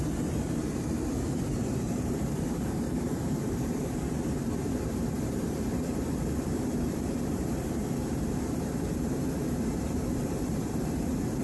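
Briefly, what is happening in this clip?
Steady low rumble of a Boeing 737-800's aircraft noise heard inside its lavatory, unchanging throughout with no flush.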